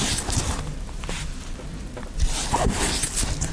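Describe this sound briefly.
Hands rustling through skeins of yarn and a burlap bag, setting the skeins down on a wooden table.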